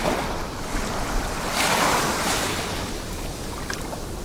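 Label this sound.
wind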